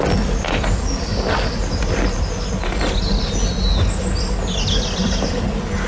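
Footsteps on a gravel drive, a step about every two-thirds of a second for the first few seconds, with birds chirping throughout.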